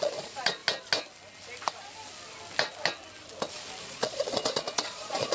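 Fried rice being stir-fried in a wok: a metal spatula scrapes and clanks against the pan at an uneven rhythm, over the sizzle of the frying.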